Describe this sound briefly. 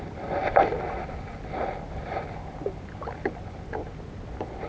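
Sharp clicks and knocks from handling a spinning rod and reel.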